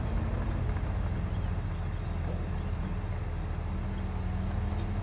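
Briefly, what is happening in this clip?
Diesel dump truck engines running heavily.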